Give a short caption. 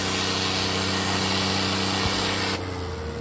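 Tractor diesel engines running hard and steady under load in a tug-of-war pull.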